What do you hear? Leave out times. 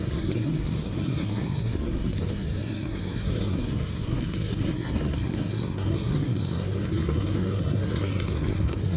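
Two-seat Spitfire's Rolls-Royce Merlin V12 engine running steadily on the ground, a deep even drone with the propeller turning.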